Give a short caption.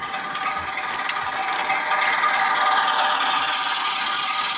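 OO gauge model diesel shunter running along the track, its motor whirring and wheels rattling on the rails. The noise grows louder as the locomotive passes close by and fades as it runs away.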